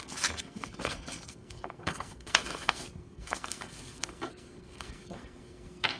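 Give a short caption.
A folded paper map being opened out by hand.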